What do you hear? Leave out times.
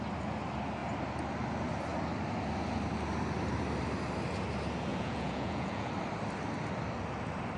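Steady road traffic on a busy city boulevard: cars and buses passing with a continuous rush of engines and tyres.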